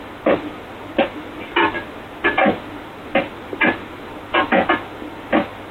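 Jackdaw's beak tapping on the glass globe of a plasma ball: sharp, irregular taps, about two a second, some in quick pairs.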